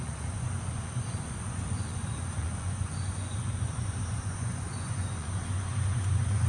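Night insects, crickets by their sound, keep up a continuous high drone over a steady low hum, with a few sharp clicks near the end.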